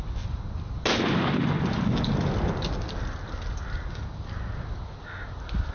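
A banger firecracker goes off with a single sharp bang about a second in, bursting a half-full butane lighter. The bang dies away over about a second.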